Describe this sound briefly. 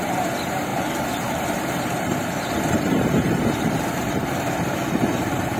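New Holland rice combine harvester running steadily with its unloading auger turning, pouring grain into a lorry.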